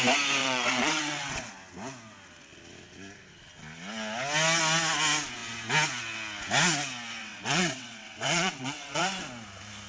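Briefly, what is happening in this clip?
KTM 144 SX single-cylinder two-stroke motocross bike ridden hard around a dirt track, its engine note climbing and dropping again and again as it revs through the gears and backs off.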